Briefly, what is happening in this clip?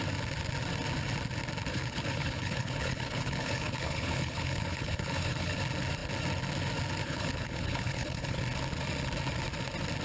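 Radio-controlled car's motor and drivetrain running as it drives over patio paving slabs, heard from a camera mounted on the car.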